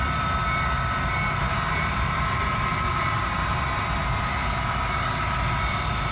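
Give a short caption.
HO scale model intermodal freight train running past on the layout, its cars rolling along the track with a steady, even drone.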